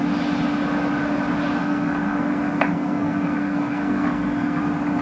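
Steady machine hum with a low drone, heard muffled from inside a car's cabin in an automatic car wash, with a faint click about two and a half seconds in.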